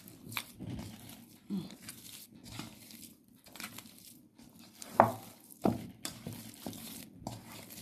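A hand kneading soft bread dough in a stainless steel bowl, working in a little soybean oil, with irregular squishing and rustling. Two sharp knocks about four and a half and five and a half seconds in are the loudest sounds.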